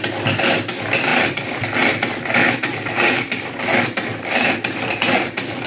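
Tupperware Turbo Chef pull-cord chopper worked with repeated pulls, about two a second, its gear mechanism ratcheting with each pull as the blades spin through detergent and water to clean them.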